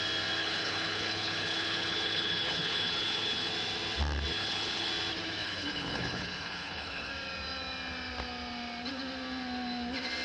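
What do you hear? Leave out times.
Radical SR3 race car's engine heard through the onboard camera at high revs, its pitch holding steady with slow rises and falls.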